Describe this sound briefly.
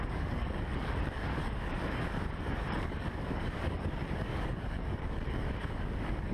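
Heavy wind and road roar from a car at highway speed, picked up by a microphone on the roof.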